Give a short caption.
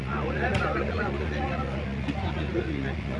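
Crowd of spectators chattering, many voices overlapping, over a steady low hum.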